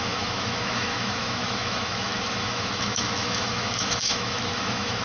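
Metal costume-jewelry chains and rhinestone pieces clinking lightly as they are handled: a couple of small clinks about three seconds in and a short cluster about four seconds in, over a steady low hum.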